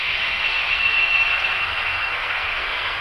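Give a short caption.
Boeing 747-400F's four turbofan engines running at low taxi power.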